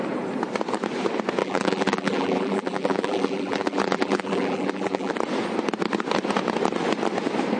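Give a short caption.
Fireworks going off in a dense, continuous crackle of many rapid small pops.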